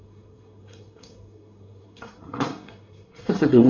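Knife work on cookie dough over a steady low hum: a few faint ticks of the blade scoring the dough on baking paper, and a short clack about two and a half seconds in as the knife is laid down on the plastic cutting board. A man's voice starts near the end.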